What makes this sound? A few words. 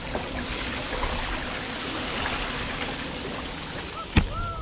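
bicycle splash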